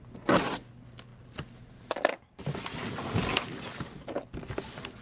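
A knife slicing packing tape on a cardboard box, then the box scraping and knocking as it is turned over on a wooden table, with scattered clicks and rustles.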